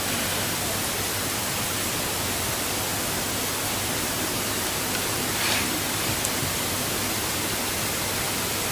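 Steady faint hiss of room tone and microphone noise, with one brief soft rustle about five and a half seconds in.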